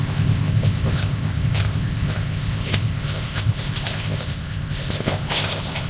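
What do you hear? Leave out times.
Outdoor ambience: a steady low rumble.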